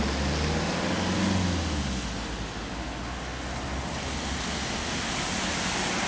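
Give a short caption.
Trolleybuses passing on a city street under overhead wires, with tyre and traffic noise throughout.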